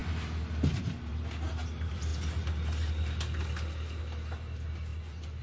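A steady low engine drone, like a motor idling, with scattered light clicks and knocks from fish being handled and laid on a metal weighing scale.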